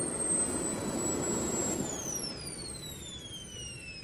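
Electric ducted fan of a model J-10 jet whining at a steady high pitch over a rush of air, then winding down: about two seconds in the whine starts falling steadily in pitch and the air rush fades.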